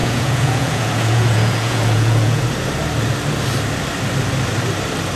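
Steady low motor hum, swelling between about a half and two and a half seconds in, over a haze of outdoor street noise.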